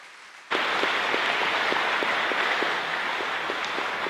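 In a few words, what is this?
applause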